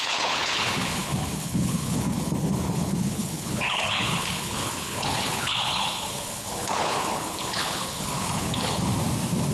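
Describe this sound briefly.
A horse's hooves thudding on the sand floor of an indoor arena as it canters loose, with occasional faint voices.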